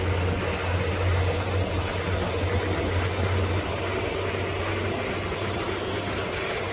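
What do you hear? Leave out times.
Off-road dump truck's diesel engine running steadily as the loaded truck drives, heard from inside the cab with a low hum and cab noise.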